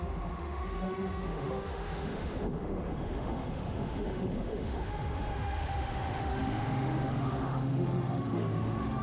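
Pendulum fairground ride in motion, heard from the rider's seat: a steady rumble with wind rushing over the microphone. Machine whine tones slide slowly up and down in pitch as the arm swings, and a deeper hum comes in about six and a half seconds in.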